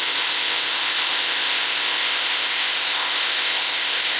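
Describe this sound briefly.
Cordless drill running a combined drill-and-tap bit through steel plate about 3.5 mm thick, cutting an M6 threaded hole, with a steady motor whine.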